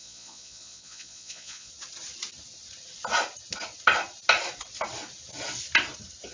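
Omelette frying quietly in a non-stick pan with a faint hiss, then a series of sharp clicks and scrapes from about halfway through as the chopped bacon is spooned onto it.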